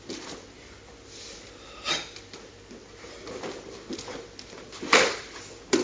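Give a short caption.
Sharp snaps and thuds from a karateka's techniques: the gi cracking and bare feet striking the wooden floor.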